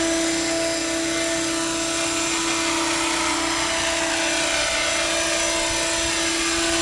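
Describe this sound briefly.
Thunder Tiger Innovator MD 530 radio-controlled model helicopter running: a steady, high whine from its motor and spinning rotors that holds one pitch, over a rushing hiss. It swells and fades gently as the model moves about.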